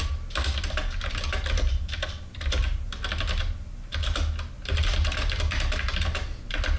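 Computer keyboard typing: quick runs of keystrokes broken by short pauses.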